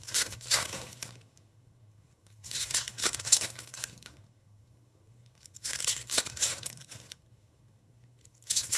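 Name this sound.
card pack wrapper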